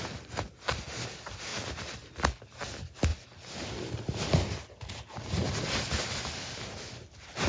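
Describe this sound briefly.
Hands squeezing and handling foam squishy toys: irregular soft rustles, scratches and sharp little taps as fingers press, rub and turn the foam.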